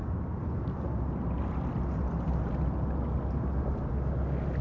Asker, Norway, at the highway
Nesbru, Norway